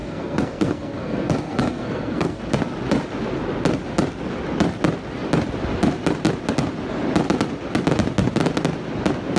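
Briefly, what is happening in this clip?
Fireworks display.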